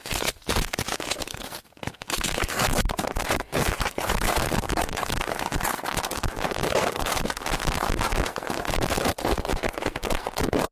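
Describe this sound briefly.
Foil-and-plastic packaging wrapper crinkled and scratched right up against a small wired microphone.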